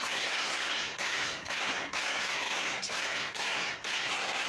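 A group clapping together on cue, a dense run of many hands clapping.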